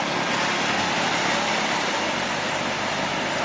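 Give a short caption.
Coach bus engine pulling up a steep hairpin climb, with the hiss of tyres on a wet road.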